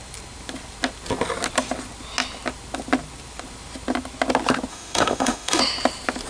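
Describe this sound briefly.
Light clicks and taps of small plastic toy figurines and costume pieces being handled and set down on a plastic play surface, with soft rustling of cloth.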